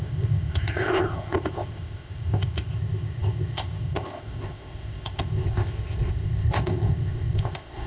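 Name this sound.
computer clicks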